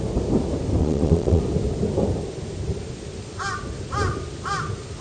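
Thunder rumbling with a crackling texture, dying away after about two and a half seconds. Near the end a crow caws four times, about half a second apart.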